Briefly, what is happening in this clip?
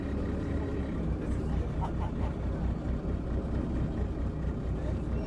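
Steady low rumble of a moving vehicle heard from inside its cabin, with indistinct chatter of passengers.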